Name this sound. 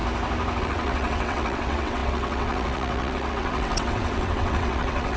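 room hum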